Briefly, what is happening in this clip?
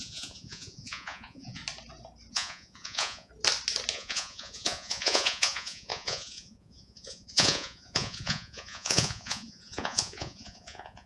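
A blade cutting through sticker label paper, a run of short, irregular scratchy strokes and paper rustles. The blade isn't cutting very well and needs replacing.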